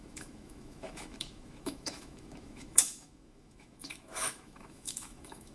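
Close-up mouth sounds of a person chewing soft vegetable pasta, with scattered wet smacks and clicks. One sharp click about three seconds in is the loudest sound, and a brief louder smack follows just under four and a half seconds in.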